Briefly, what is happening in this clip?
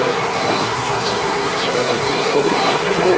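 Outdoor ambience of birds calling.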